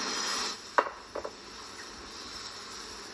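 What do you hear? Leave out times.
Metal spatula scraping a dosa on a hot griddle (tawa) over the sizzle of the cooking batter.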